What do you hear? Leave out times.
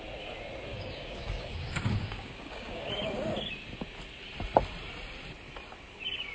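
A scale RC rock crawler's motor and drivetrain whirring in stretches as it climbs over rocks, with a few sharp knocks.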